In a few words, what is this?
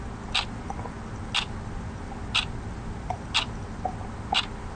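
clock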